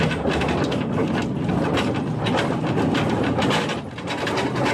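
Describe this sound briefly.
Mine train cars rattling and clattering along a narrow rail track, a steady, loud din of dense metal knocks and clanks from a bumpy ride.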